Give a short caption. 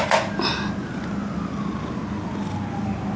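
Sharp clicks and knocks over a steady low hum.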